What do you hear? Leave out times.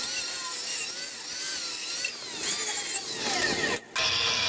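Handheld power tool scrubbing rust off cut steel flat stock clamped in a vise.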